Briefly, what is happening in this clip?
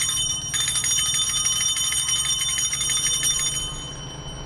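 Altar bells (sanctus bells) shaken at the elevation of the host during the consecration, a rapid jingling ring in three bursts.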